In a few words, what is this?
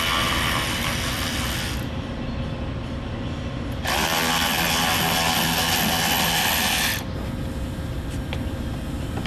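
cordless ratchet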